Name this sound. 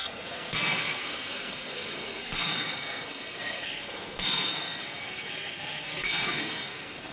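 angle grinder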